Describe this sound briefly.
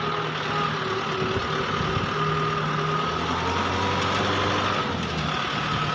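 Farm tractor's diesel engine running steadily, close by, with a low hum that wavers slightly in pitch and strength as the tractor works through the mud.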